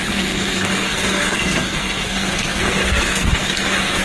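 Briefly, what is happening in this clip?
Hand wash-boring of a shallow well: a steady hum from the small submersible pump in the water pit pumping water down the drill rods, with water noise and a few low knocks as the rods are turned by the T-handle. The rods are sinking on their own through loose sand.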